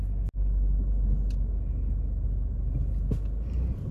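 Toyota Fortuner 4x4's engine idling, a steady low rumble heard from inside the cabin, with a momentary drop-out about half a second in.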